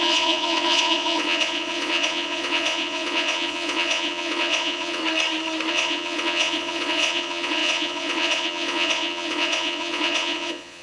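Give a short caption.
Small motor of a 3D-printed peristaltic pump running, with a steady whine and a regular ticking as its three bearing rollers turn against the silicone tube.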